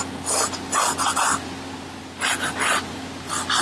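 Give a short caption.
Pencil drawing on paper in a drawing pad: short, light strokes in quick runs of several at a time, with short pauses between runs.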